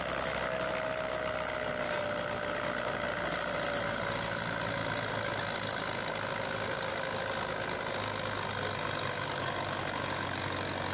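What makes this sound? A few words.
tractor engine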